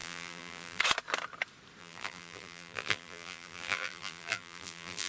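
Scattered light metallic clicks and taps from a flint-and-steel fire kit being handled: a C-shaped steel striker, a quartz stone and a tin box. The loudest cluster comes about a second in.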